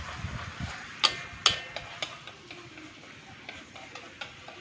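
Shrimp satay chili sauce being stir-fried in a metal wok, sizzling with a steady hiss while the stirring utensil clicks and scrapes against the pan. There are two sharp knocks a little over a second in, then lighter ticks.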